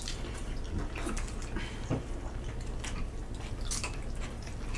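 People chewing and biting into sauced chicken wings, with a few short wet smacks and clicks scattered through.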